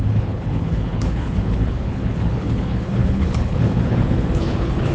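Steady low rumble of background noise, with a few faint computer keyboard clicks as a name is typed.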